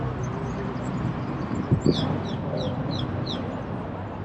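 A bird calling: a run of about five quick, high chirps, each falling in pitch, a little past halfway, over a steady hum of street noise. Two short dull thumps come just before the chirps.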